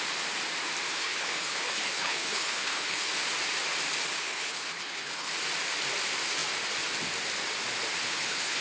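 Heavy rain falling steadily on a concrete yard: a dense, even hiss of drops splashing on the wet slabs, dipping slightly about halfway through.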